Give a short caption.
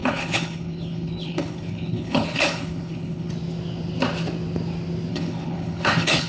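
Kitchen knife slicing smoked calabresa sausage on a cutting board.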